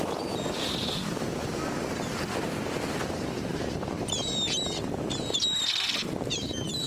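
Wind buffeting the microphone on an open beach, with surf underneath as a steady rushing noise. About four seconds in, a run of short, high-pitched cries begins and carries on to the end.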